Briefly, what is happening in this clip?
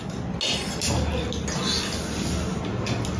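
Forks and spoons clinking and scraping against ceramic plates while eating.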